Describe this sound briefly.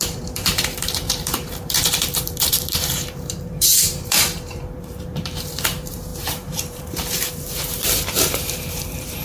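Plastic wrapping being crinkled and torn off a vinyl LP jacket, with the cardboard sleeve handled and opened.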